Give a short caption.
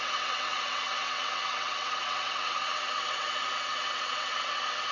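Handheld electric heat gun running steadily, blowing hot air with a constant whine that shifts slightly in tone a few times.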